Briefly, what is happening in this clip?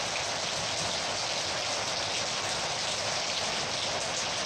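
Heavy rain falling steadily, a dense even hiss with many close drops ticking on a hard surface.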